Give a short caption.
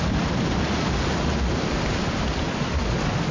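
Sea surf washing over a rocky shore, with wind rumbling on the microphone.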